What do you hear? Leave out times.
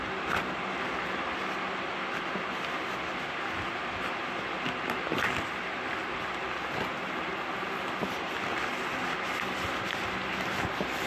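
Steady background hiss and hum, with soft rustling and a few sharp taps and clicks, about half a dozen in all, as a fabric item and a plush toy are handled close to a phone microphone.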